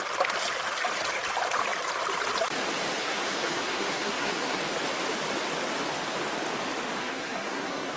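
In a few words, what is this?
river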